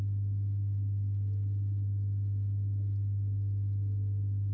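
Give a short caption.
Steady, loud low hum with fainter higher overtones from a submersible pump running in the fish tank, heard underwater.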